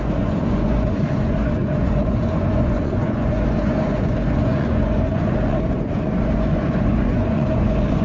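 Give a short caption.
Boat engine running steadily under way, a constant low drone with a steady hum through it.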